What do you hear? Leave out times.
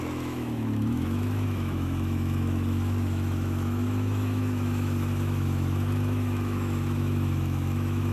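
Polaris Sportsman 700 Twin ATV's twin-cylinder engine running steadily as it rides along, heard from the rider's seat.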